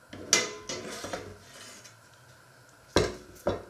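Kitchen clatter of dishes, then a porcelain plate set down on a wooden worktop with a heavy knock about three seconds in, followed by a lighter knock.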